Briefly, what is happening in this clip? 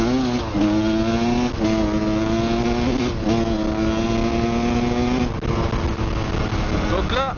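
Gas Gas EC 250 two-stroke enduro motorcycle engine under hard acceleration, its revs climbing and dropping back several times as it shifts up through the gears.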